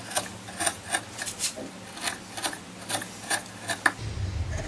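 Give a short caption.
Hand carving gouge cutting spiral grooves into a wooden blank held in a locked lathe.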